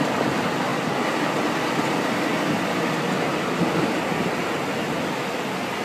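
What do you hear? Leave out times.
Steady rumble and rattle of a golf cart riding over an interlocking brick-paved street.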